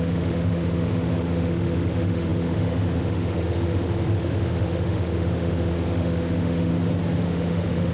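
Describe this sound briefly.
A steady mechanical hum under an even rushing noise, from a running fan or motor, with no change throughout.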